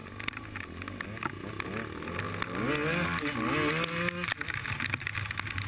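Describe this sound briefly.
Enduro dirt bike engine under way on a trail, heard from on the bike, its revs rising and falling repeatedly with several sharp climbs as the throttle is opened through the gears.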